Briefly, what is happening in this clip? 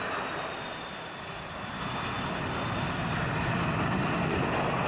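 Boeing 757-200 twin jet on final approach, its engine whine wavering up and down.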